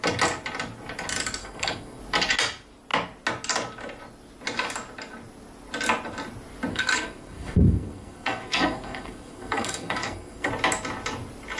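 A 14 mm spanner tightening nuts onto metal studs: a run of short, irregular metallic clicks and rasps, with one heavier knock about seven and a half seconds in.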